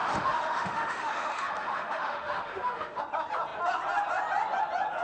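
Comedy-club audience laughing loudly and steadily in response to a roast joke.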